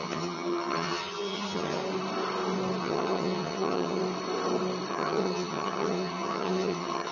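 Electric hand-held immersion blender running steadily in a tall glass, its blade crushing and churning milk with ice cubes. A continuous motor hum sits over a churning, splashing noise.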